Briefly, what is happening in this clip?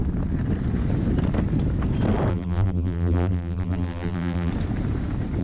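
Wind rushing over the microphone as a mountain bike rolls down a rocky gravel trail.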